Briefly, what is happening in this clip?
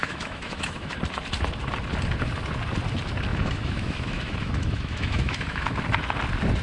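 Mountain bike rolling over a rocky, gravelly trail: a steady crunching and crackling of tyres on loose stones, with scattered clicks and rattles.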